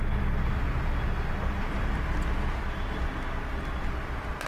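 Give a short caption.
Rubber bands being stretched and snapped around a smartphone to clamp its freshly glued replacement screen glass: a few light, sharp snaps and taps.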